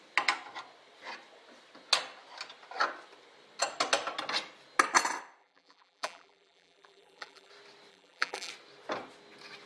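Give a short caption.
Irregular metallic clanks, knocks and rattles from working a bench-mounted sheet-metal bending brake and loosening its clamp-bar bolts with an adjustable wrench while the thin sheet-metal part is handled.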